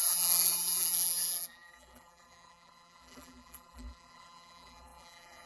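Bench-top electric chainsaw sharpener's grinding wheel grinding a chain's raker tooth (depth gauge) down, its pitch sliding lower under the load, then lifting off at about one and a half seconds in. The motor then runs free with a steady, quieter hum.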